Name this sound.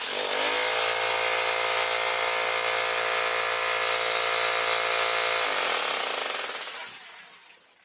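jackhammer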